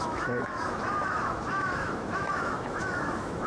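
A crow cawing in a steady run of short calls, about two a second. A short loud knock sounds a little under half a second in.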